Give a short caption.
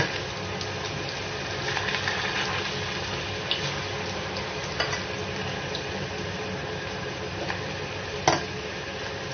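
Potato pieces frying in hot oil in a pan, a steady sizzle with scattered sharp clicks and pops.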